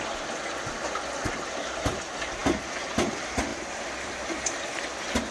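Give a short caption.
Steady rain falling, with irregular sharp taps of drops landing close by.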